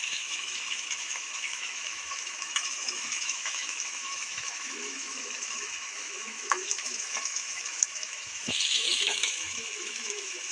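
Chopped vegetables frying in oil in an aluminium pot: a steady sizzle, with a few small clicks as ginger-coriander paste is spooned in, and a brief louder hiss about nine seconds in.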